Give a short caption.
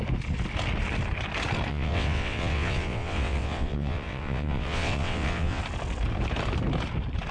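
Wind noise on the camera microphone of a mountain bike riding down a rough dirt singletrack. The tyres roll over dirt and rocks, and the bike rattles and knocks throughout.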